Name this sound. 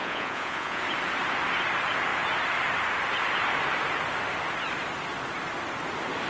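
surf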